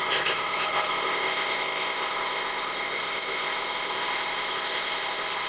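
Electric stand mixer running steadily with a high motor whine as its whisk beats cream cheese filling.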